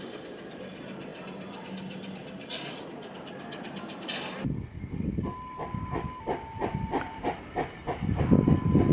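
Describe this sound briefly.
Kittel-Serpollet steam railcar hissing steam.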